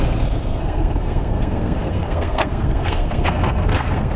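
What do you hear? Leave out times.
Motorcycle running at low speed over a rough stony riverbed track, with wind on the microphone and frequent knocks and rattles as the bike jolts over the rocks.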